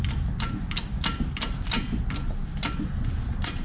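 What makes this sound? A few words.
hydraulic press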